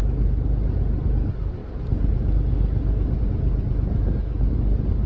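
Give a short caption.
Steady low rumble of a river passenger launch under way: engine drone mixed with wind and water rushing along the hull.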